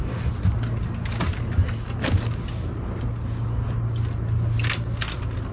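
Steady low hum of a bass boat's electric trolling motor, with scattered sharp clicks and taps throughout.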